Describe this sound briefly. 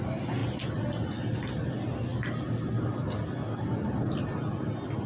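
Wet squishing of fingers mashing a boiled egg in curry on a plate.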